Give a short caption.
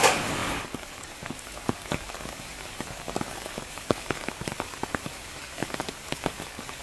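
Rain falling. It starts as many separate drops ticking irregularly.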